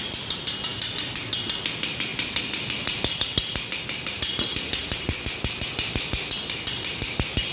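Hand-held wire-mesh sieve being shaken and tapped over a bowl to sift flour, giving a quick steady run of light metallic ticks, about four or five a second, over a soft hiss.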